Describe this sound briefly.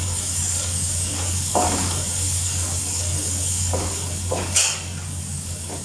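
Onions and spice masala sizzling in oil in an aluminium pot with a steady high hiss, being stirred and fried with a wooden spoon. A few knocks of the spoon against the pot.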